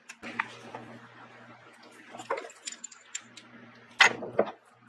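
Scattered light clicks and knocks of metal parts and tools being handled, with a louder pair of knocks about four seconds in.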